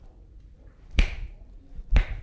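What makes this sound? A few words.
knuckle cracking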